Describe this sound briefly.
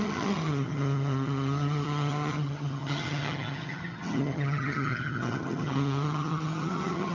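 FSO Polonez rally car's engine revving hard, its pitch climbing and dropping again and again as the car accelerates and brakes through tight turns, with tyres squealing at times.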